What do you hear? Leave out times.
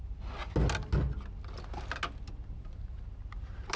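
Metal tools knocking and rattling against each other in a toolbox as they are sorted through: a few sharp clanks.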